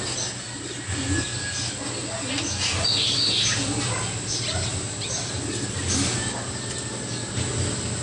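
A bird cooing faintly, a soft call repeating about once a second, with a brief higher chirp a few seconds in, over a low steady hum.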